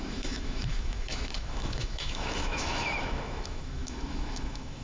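Light scattered clicks and a brief rustle about two and a half seconds in, from cardstock pieces and foam tape squares being handled and pressed on by hand.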